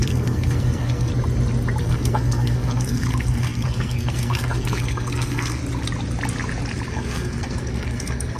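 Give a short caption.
Bard 3-ton wall-hung heat pump winding down at shutdown in cool mode: liquid trickling and dripping with scattered light ticks over a steady low hum that slowly fades.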